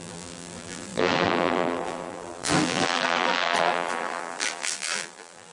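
Two rifle shots about a second and a half apart, each followed by a long echoing tail under the range roof; one is the Japanese Type 99 Arisaka bolt-action rifle in 7.7×58mm firing. A few quick, sharp metallic clicks follow near the end, the bolt being worked.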